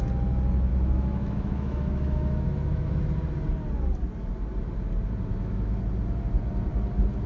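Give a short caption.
Scania K360 coach's five-cylinder diesel engine heard from inside the passenger cabin, pulling up through the gears.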